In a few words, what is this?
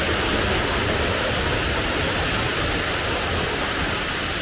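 waterfall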